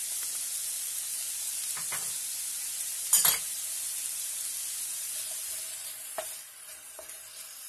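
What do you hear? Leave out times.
Chopped onion and garlic sizzling in hot oil in a non-stick frying pan as they begin to brown.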